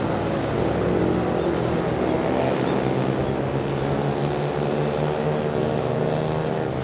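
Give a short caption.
A motor vehicle engine running steadily, its drone wavering slightly up and down in pitch.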